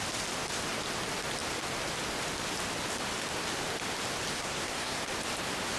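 Steady, even hiss with scattered faint ticks dotted through it, and no calls or other pitched sound.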